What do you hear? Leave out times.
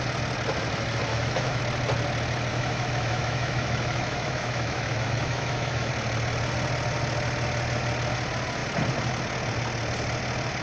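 Farm tractor diesel engines idling steadily, a constant low hum.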